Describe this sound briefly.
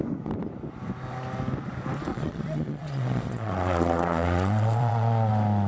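Peugeot 107 rally car engines revving hard on a gravel stage.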